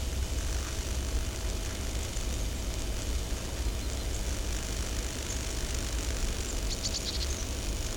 Lithuania, under high voltage line
high voltage lines, cracking and crackling electricity in the wires